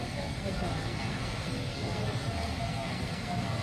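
Background of faint distant voices over a steady low rumble.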